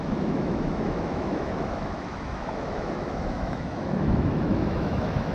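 Ocean surf washing in over the shallows, with wind on the microphone: a steady rushing that swells a little about four seconds in.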